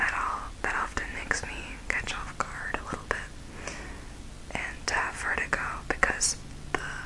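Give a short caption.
Only speech: a woman whispering steadily, with crisp hissing s-sounds.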